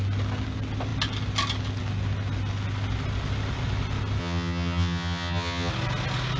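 Street traffic with a steady low engine hum and a car driving past near the end, with a couple of sharp metallic clinks about a second in.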